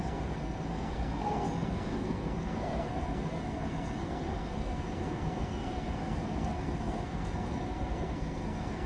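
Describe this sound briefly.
Interior running noise of a JR West 223 series 0 electric multiple unit with Toshiba GTO inverter control, heard in motor car KuMoHa 223-3. The wheels rumble steadily on the rails under a steady whine from the traction equipment.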